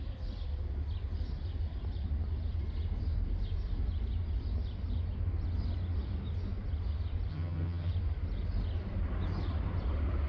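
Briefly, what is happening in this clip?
Diesel locomotive's engine running with a deep steady rumble that grows louder, as the train draws nearer.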